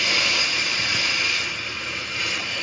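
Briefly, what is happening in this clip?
Oxy-fuel cutting torch hissing steadily as it cuts through steel.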